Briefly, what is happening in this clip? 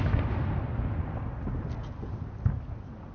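No. 5 (about 15 cm) aerial firework shells bursting.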